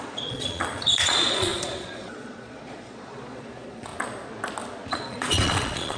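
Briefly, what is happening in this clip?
Table tennis rallies.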